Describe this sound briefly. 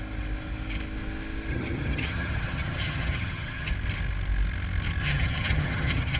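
Motorcycle engine running while riding, mixed with heavy wind noise buffeting a helmet-mounted camera.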